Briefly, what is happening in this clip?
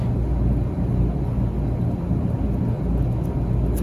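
Steady low rumble of workshop background noise, with a few faint soft taps as a brush dabs resin into fiberglass cloth.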